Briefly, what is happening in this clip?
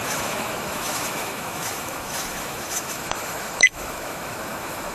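Steady wash of sea surf and wind, broken by a few sharp clicks.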